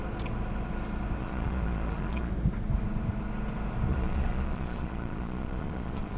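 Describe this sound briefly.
Truck engine running at low speed, heard from inside the cab as the lorry rolls slowly.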